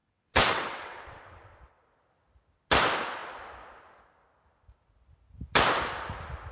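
Three shots from a Browning Buck Mark .22 LR pistol, about two and a half seconds apart. Each is a sharp crack followed by a long fading echo.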